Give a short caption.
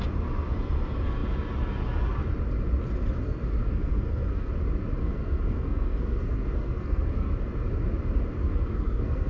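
Steady low rumble of a car's engine and tyres on the road, heard from inside the cabin while driving, with a few faint clicks.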